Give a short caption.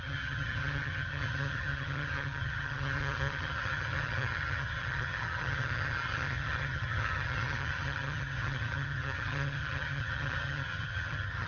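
A 1981 Arctic Cat El Tigre 6000's 500cc two-stroke engine running hard under racing throttle, with a steady rush of wind over the microphone.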